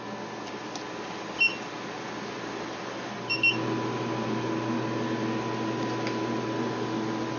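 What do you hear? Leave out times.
Radio-frequency skin-tightening machine switched on with a couple of clicks.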